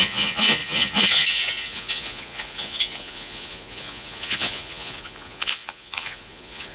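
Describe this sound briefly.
Folding bow saw cutting through a dry, fallen tree limb.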